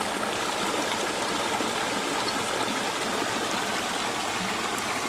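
A shallow stream running over rocks: a steady rush of water.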